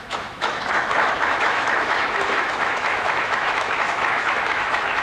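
Audience applauding, beginning with a few separate claps and filling out within the first second into steady applause.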